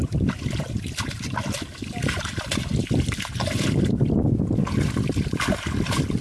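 Muddy water splashing and sloshing in a flooded hole as hands scoop through it, in irregular splashes.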